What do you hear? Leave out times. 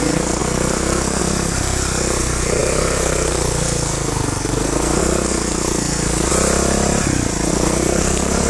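Trials motorcycle engine working up a climb, its pitch rising and falling repeatedly as the throttle is opened and closed.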